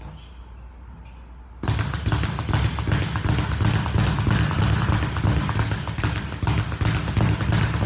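Rapid, steady thudding footfalls of a person running, starting suddenly about two seconds in after a quieter stretch.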